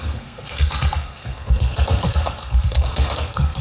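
Typing on a computer keyboard: a quick, uneven run of keystrokes as a short phrase of text is typed out.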